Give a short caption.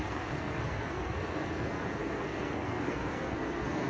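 Low surf breaking offshore and washing up over a shallow sandy beach: a steady, unbroken rush of surf.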